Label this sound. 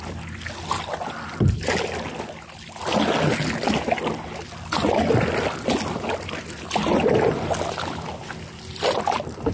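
kayak paddle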